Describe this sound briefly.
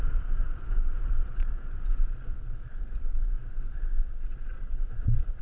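Wind rush and trail noise from a mountain bike descending a dirt singletrack, heard on a helmet-mounted camera.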